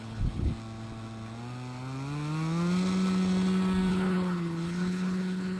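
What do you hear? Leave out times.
An RC paramotor's propeller motor heard from on board, throttling up for the takeoff run.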